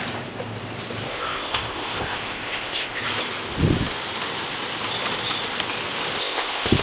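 Steady thunderstorm rain falling, with two short dull thumps, one about halfway through and one near the end.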